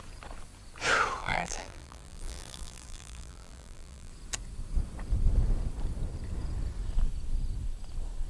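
Spinning reel and line being handled, with one sharp click about halfway through and a low rumble in the second half.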